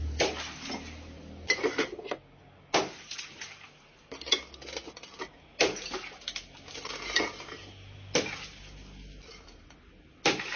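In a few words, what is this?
glass bottle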